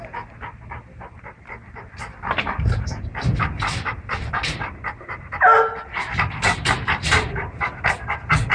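A young puppy panting in quick, even breaths that grow louder about two and a half seconds in, with one short pitched cry about five and a half seconds in.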